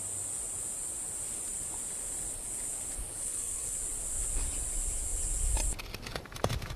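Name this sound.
insect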